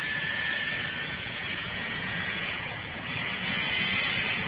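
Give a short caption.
Eurocopter EC135 air-ambulance helicopter running on the ground.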